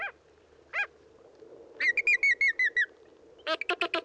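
Andean flamingo calling: two short single calls, then a run of about eight quick repeated notes a little after two seconds in, and a faster, denser run of calls near the end.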